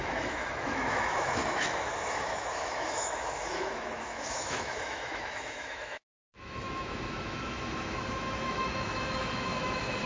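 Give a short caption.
Freight wagons passing close by, their wheels clattering and knocking on the rails. After a short break, a diesel-hauled freight train passes further off: a low rumble under long, slowly wavering wheel-squeal tones.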